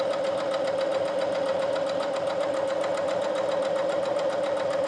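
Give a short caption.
Domestic electric sewing machine stitching a long straight side seam through layers of coat fabric at a steady speed: an even motor hum with a rapid, regular stitching rhythm.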